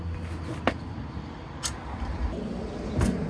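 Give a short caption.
Lug wrench being fitted onto and worked on the lug nuts of a steel wheel.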